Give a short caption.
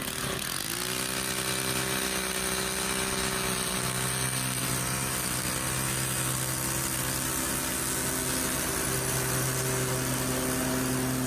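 Walk-behind commercial lawn mower engine running steadily under mowing load.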